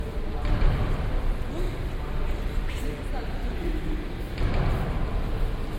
Maribor, station hall
Maribor, Slovenia, main station hall ambience and short walk out, binaural.
16 November 2011, ~16:00